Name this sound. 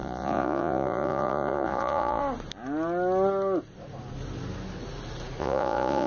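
cattle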